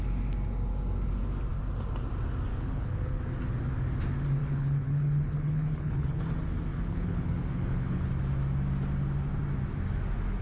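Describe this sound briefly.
MAZ-103 city bus heard from inside the cabin while driving: steady engine and road noise.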